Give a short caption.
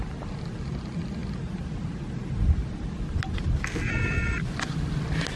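A hiker's footsteps crunching and snapping on a dry, brushy dirt trail, a scatter of sharp clicks over a low wind rumble on the microphone.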